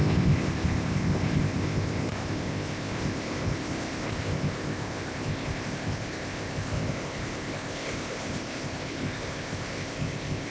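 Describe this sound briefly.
Steady rush of a flooded, muddy creek in torrent, with heavy rain falling.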